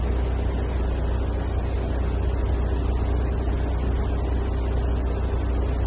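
Steady low rumble of a car's engine and cabin noise, heard from inside the car.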